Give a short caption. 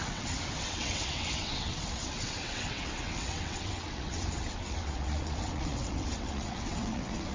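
Road traffic on a wet city street: a steady wash of tyre and engine noise with a low rumble.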